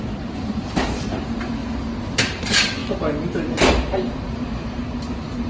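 A few sharp clicks and metal clunks, the loudest about three and a half seconds in, as a tray of ramekins is put into a combi oven and its door is handled, over a steady low hum of kitchen equipment.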